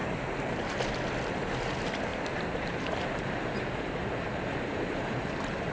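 Steady rush of water pouring out of a culvert spillway into the creek.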